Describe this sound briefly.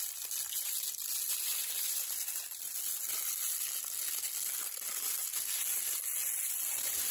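Plastic bubble wrap and a thin plastic sleeve crinkling and rustling as a watch is unwrapped by hand, a continuous crackle with many small irregular crackles.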